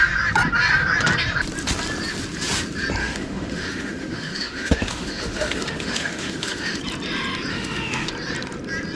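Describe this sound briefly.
Geese honking repeatedly.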